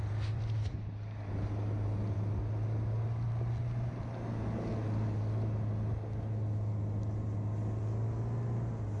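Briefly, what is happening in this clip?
Daihatsu Feroza 4x4's four-cylinder engine running steadily under load as it drives through deep snow on mud-terrain tyres, with a rushing noise of the tyres churning snow.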